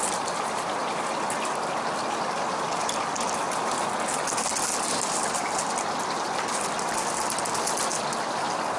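Steady background hiss with scattered crisp crackling and clicking, strongest between about four and eight seconds in: dogs' paws scuffing and skittering over slate chippings as they play.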